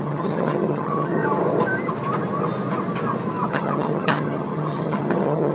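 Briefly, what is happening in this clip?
Cabin noise of an Airbus A330-300 taxiing: the steady low rumble of the running engines and rolling gear.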